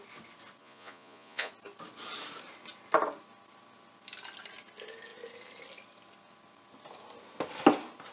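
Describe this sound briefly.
Milk replacer poured from a plastic gallon jug into a plastic baby bottle.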